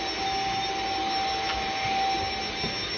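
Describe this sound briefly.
Cordless stick vacuum running steadily with a two-pitched motor whine as its powered floor head is pushed over a rug and carpet.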